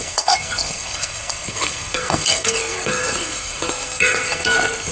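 Steel spatula clinking and scraping against a metal cooking pan as spice powders are stirred into frying onions: several sharp clinks spread through, the pan ringing briefly after some of them.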